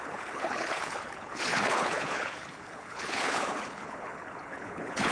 Kritzendorf, Danube - Donauwellen in Kritzendorf (schuettelgrat)
Wenn die Schiffe kommen, ist es mit der Sonntagsruhe vorbei. Und das ist gut so, denken sich die Kieselsteine
derweil die Uferpflanzen von den Wellen überwältigt werden.
(rp)
Klosterneuburg, Austria, 18 October 2009, 14:30